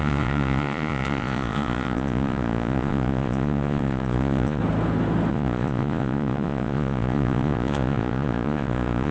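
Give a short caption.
Car interior noise while driving: a steady low engine hum under road and tyre noise.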